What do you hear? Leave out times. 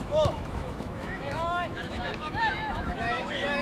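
Distant shouts and calls from players and coaches on a soccer field during play, several short calls one after another. A steady outdoor background hiss runs beneath them.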